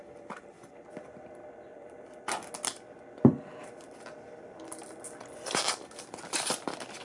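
Cellophane wrap on a small cardboard toy box crinkling as hands handle it and work at the wrapper. It starts about two seconds in, with a single knock about a second later, and grows into dense crackling through the second half.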